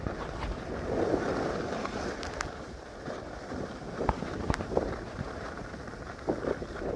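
Wind buffeting a phone's microphone while moving downhill on snow, with the hiss and scrape of sliding over packed snow. The rush swells about one and a half seconds in and again near the end, and a few sharp clicks come through.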